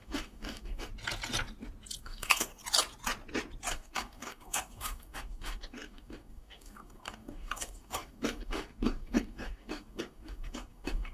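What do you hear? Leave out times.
Crunching and chewing of thin purple sweet potato chips, a continuous run of crisp cracks with a few brief quieter spells.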